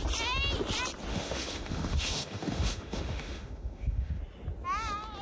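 Footsteps crunching in snow over a low wind rumble on the microphone, with a high, distant voice calling out "hey" near the start and again about four and a half seconds in.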